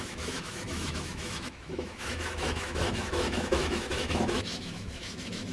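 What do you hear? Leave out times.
A small wooden knob rubbed back and forth by hand on a grey non-woven abrasive pad, making a scratchy rubbing in quick strokes.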